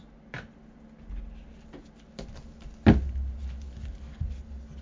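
Trading cards in rigid plastic holders handled with gloved hands: a few light clicks and taps, with one sharp louder knock about three seconds in.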